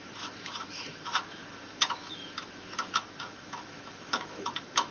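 Ratchet wrench clicking as a nut on the Motobécane moped's engine mounting axle is loosened: sharp clicks at an uneven pace, about two a second.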